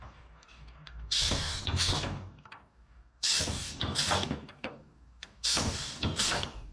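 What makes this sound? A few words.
pneumatic tool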